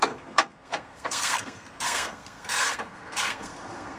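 Ratchet wrench tightening a battery hold-down bolt. Each back-stroke gives a short burst of ratchet clicking, about every two-thirds of a second, with a couple of sharper clicks near the start.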